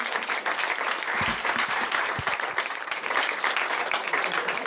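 Audience clapping steadily for the speaker at the end of a talk.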